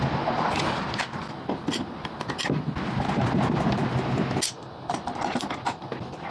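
Irregular sharp knocks and clicks over a rustling background, with a denser low rumbling clatter about three and a half seconds in.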